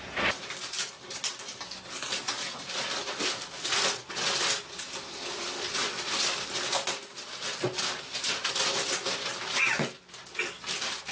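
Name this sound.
plastic wrapping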